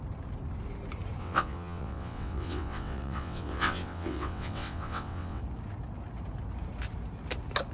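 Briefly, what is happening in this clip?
Spark plug wire boots being handled and pushed down onto the plugs in the valve cover's plug wells: about a dozen short plastic clicks and snaps at irregular intervals.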